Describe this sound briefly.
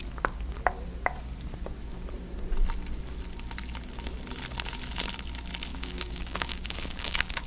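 Bubble wrap crinkled and squeezed between the fingers close to the microphone: a dense, continuous crackling.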